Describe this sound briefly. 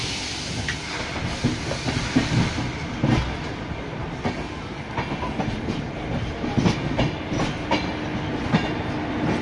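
Indian Railways express passenger coach rolling into a station platform, heard from its doorway: wheels clicking over rail joints and points.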